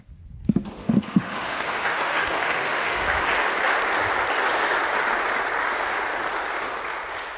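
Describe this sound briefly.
Audience applauding in a large church.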